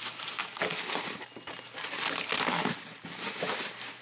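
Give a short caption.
Bubble wrap crinkling and rustling as it is handled and pulled away from a large printer, with scattered sharp clicks and crackles.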